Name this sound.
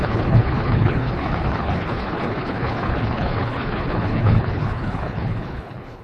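rumble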